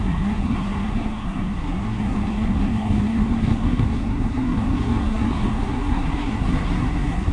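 Triumph Tiger 800 XCA's three-cylinder engine pulling under steady acceleration, its note climbing slowly, over the rush of wind and road noise at speed.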